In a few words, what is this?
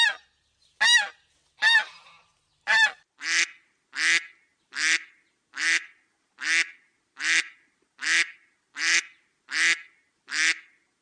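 duck call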